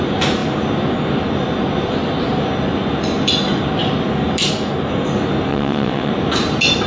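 Light clinks of a metal measuring spoon against a glass olive-oil bottle and a stainless steel mixing bowl as oil is measured into the bowl: a handful of short, sharp clicks, the clearest about four and a half seconds in, over a steady background hiss.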